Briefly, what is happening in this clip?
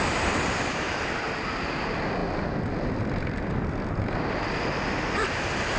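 Airflow rushing over the microphone of a wing-mounted keychain camera on an RC glider in flight.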